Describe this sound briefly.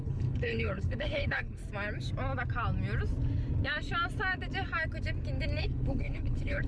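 A woman talking inside a moving car, over the steady low rumble of the engine and road heard in the cabin.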